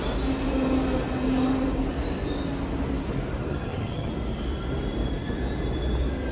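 New York City Subway A train rolling slowly through the station with its wheels squealing on the rails. Several high-pitched squeal tones start about half a second in and hold over a steady low rumble.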